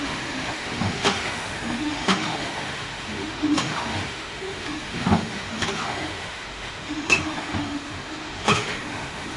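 Chopped onion, capsicum and tomato sizzling in hot oil in a kadai while being stir-fried with a metal spatula, which clinks and scrapes against the pan every second or two.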